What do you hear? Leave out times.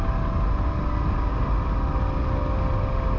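Motorcycle running at road speed, with heavy wind rush and road rumble on the bike-mounted microphone; the engine note shifts a little now and then.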